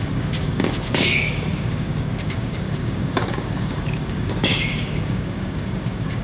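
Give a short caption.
Tennis rally on a hard court.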